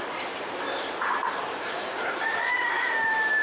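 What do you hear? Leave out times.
A rooster crowing.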